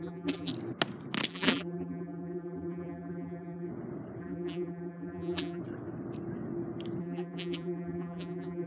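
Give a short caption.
Plastic juggling rings clicking and clacking as they are thrown and caught, sharp clicks at an uneven pace over a steady background hum.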